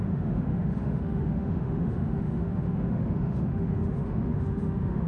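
Boeing 737-800 cabin noise in flight: a steady, loud low drone of airflow and engines with a faint constant hum.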